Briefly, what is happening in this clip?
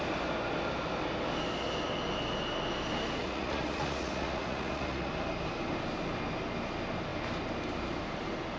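Steady running noise inside a Washington Metro 3000-series railcar travelling at speed: the continuous rumble of wheels on rail and the car's running gear.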